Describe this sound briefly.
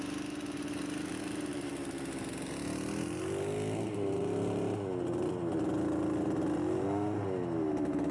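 Small petrol engine of a lure-coursing machine, revved up and down over and over as the lure is pulled ahead of the running dogs.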